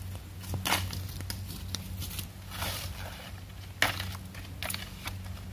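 Dry fallen leaves and undergrowth crunching and rustling under footsteps and hands picking leaves, with sharp crackles about one, three and four seconds in, the last the loudest. A faint steady low hum is also there.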